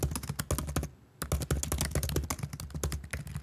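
Fast typing on a computer keyboard: a dense run of key clicks with a short pause a little after half a second in.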